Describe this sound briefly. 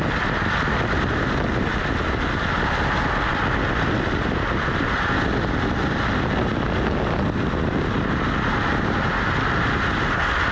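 Kugoo G-Booster electric scooter riding along a road, heard from a camera mounted by its wheel: steady wind noise on the microphone mixed with the rumble of the tyre on asphalt.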